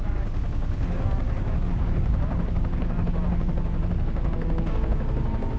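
Helicopter in flight, heard close up from on board: the steady rapid beat of the main rotor over the whine and rush of the turbine engine.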